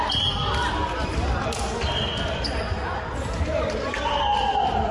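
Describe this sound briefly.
Indoor volleyball play in a large gym: indistinct players' voices, short high sneaker squeaks on the hardwood court, and scattered thuds of the ball bouncing and being struck.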